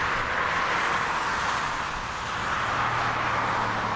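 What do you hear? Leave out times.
Jet engines of twin-engine airliners on low final approach, a loud, steady noise that swells and eases as aircraft pass.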